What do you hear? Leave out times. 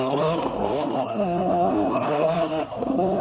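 Dirt bike engine revving up and down over and over as it is ridden hard.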